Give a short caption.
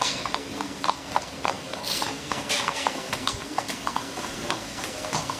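A horse's hooves clip-clopping at a walk on asphalt: an uneven, steady run of sharp hoofbeats.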